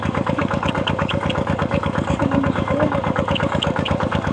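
Engine of a water pump running steadily with a fast, even beat.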